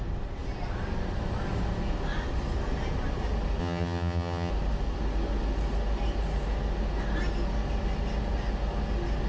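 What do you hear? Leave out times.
Inside the cabin of a moving 2003 Gillig Phantom transit bus: a steady, loud drone of the engine, drivetrain and road noise.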